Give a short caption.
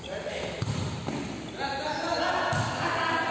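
Players shouting and calling during an indoor volleyball rally in a large, echoing gym.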